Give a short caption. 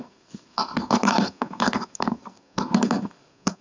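Long acrylic fingernails tapping and scratching on a glossy printed cover, close to the microphones.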